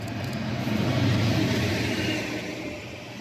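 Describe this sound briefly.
Class 69 diesel locomotive (EMD V12 two-stroke engine) approaching and passing, hauling a Class 465 electric unit.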